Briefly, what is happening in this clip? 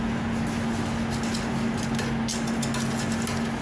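Scattered clicks and clinks of kitchen utensils and dishes being handled.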